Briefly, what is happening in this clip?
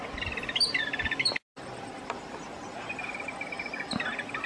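Turdoides babblers calling.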